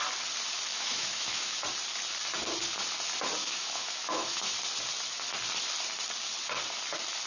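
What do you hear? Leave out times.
Fried rice sizzling on a hot flat-top griddle, crisping in sesame oil and soy sauce, with a steady hiss. A spatula scrapes and taps against the griddle at irregular moments as the rice is stirred.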